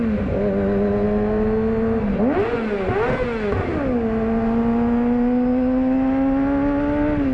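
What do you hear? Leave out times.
Inline-four sport bike engine heard from the rider's seat, accelerating through the gears: its pitch climbs steadily and drops sharply at each of three upshifts.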